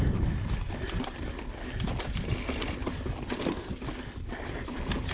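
Mountain bike rolling over rocky, stony ground: tyres crunching on stones, with irregular clicks and knocks from the bike rattling over the rocks, over a steady low rumble.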